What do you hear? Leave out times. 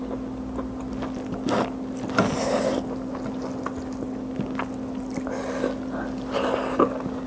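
Close-miked mouth sounds of someone eating mutton curry and rice by hand: wet chewing, lip smacks and many small clicks, with a few louder moments, over a steady low hum.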